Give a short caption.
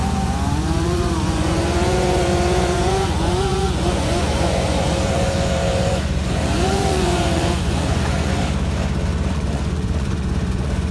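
A truck-mounted knuckle-boom tree crane running: its engine hums steadily under a hydraulic whine that rises and falls in pitch as the boom moves.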